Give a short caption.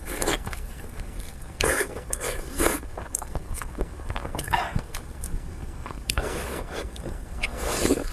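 Close-miked eating sounds: biting into and chewing a pan-fried, meat-filled bun, with irregular crunches and wet mouth sounds.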